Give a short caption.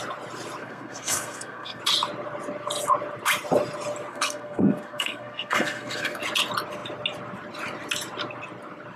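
Close-up eating of king crab legs: wet chewing and squishing with many short sharp clicks and smacks as the meat is eaten and picked from the shell by hand and with a fork.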